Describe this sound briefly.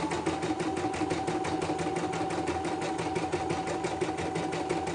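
CNY portable embroidery machine stitching a design: a rapid, steady run of needle strokes over a motor whine that steps up and down in pitch now and then.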